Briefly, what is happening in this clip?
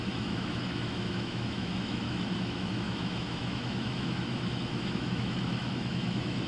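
Steady low machine hum over a constant hiss, unchanging throughout.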